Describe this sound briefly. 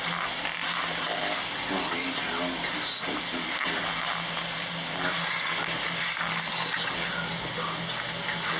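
A steady low hum under faint, muffled voices.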